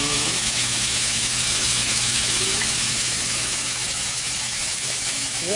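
Hot oil deep-frying scallops in a small saucepan, a steady sizzle of bubbling oil.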